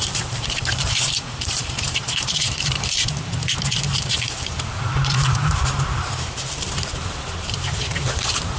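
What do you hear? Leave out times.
A Jack Russell terrier's claws scratching and scrabbling at a pine trunk and the dry needles underfoot.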